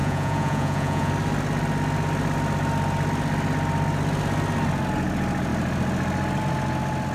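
Tractor engine running steadily as it drives with logs on its front-loader forks, with a thin high whine held over the engine's note.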